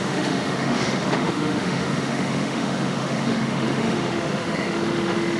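Excavator's diesel engine running steadily while the bucket is held just above the ball. A steady hum joins in about two-thirds of the way through.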